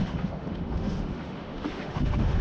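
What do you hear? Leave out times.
Wind buffeting the microphone with a steady low rumble, over scattered short clicks and rattles from a spinning rod and reel being handled.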